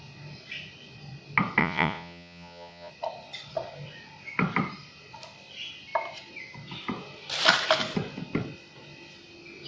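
Light, scattered knocks and taps of an opened tin can and a mixing bowl as the can is tipped and held over the bowl to pour, with one louder scraping rustle about seven and a half seconds in.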